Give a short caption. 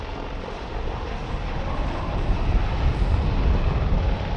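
AH-64D Apache attack helicopter's main rotor and twin turboshaft engines during a flying display.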